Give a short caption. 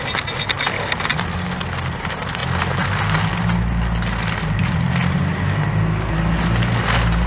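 1/10-scale RC rock crawler with a brushless motor, its motor and drivetrain whining in short stretches as it crawls at low speed. Dead leaves and twigs crackle and snap under the tyres.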